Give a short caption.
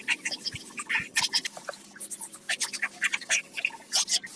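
Irregular clicks, taps and scratching of small handwork with tools and materials, coming in dense clusters.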